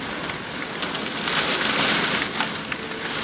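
Heavy rain pouring down, with drops ticking against the window glass; it grows a little louder about one and a half seconds in.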